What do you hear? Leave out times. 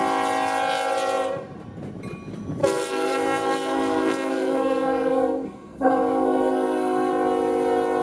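Union Pacific EMD SD70M's Nathan K5HLL five-chime horn blowing for the grade crossing.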